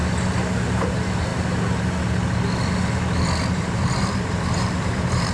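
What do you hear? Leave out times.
John Deere farm tractor's diesel engine running steadily at full load as it pulls a weight-transfer sled.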